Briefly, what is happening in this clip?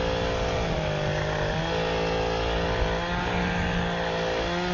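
Gas-powered Echo hedge trimmer's small two-stroke engine running at high revs while cutting shrubs.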